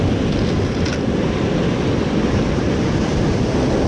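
Ocean surf breaking and washing over a rocky shoreline, a steady rushing noise, with wind buffeting the microphone.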